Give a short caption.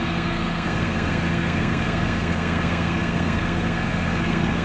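Diesel engine of a Mercedes-Benz fire engine idling steadily.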